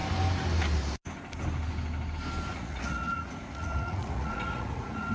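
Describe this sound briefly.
Garbage truck's diesel engine running, its pitch rising and falling several times.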